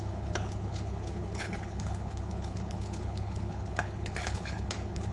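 A few sharp clinks of kitchenware, about five scattered through, over a steady low hum.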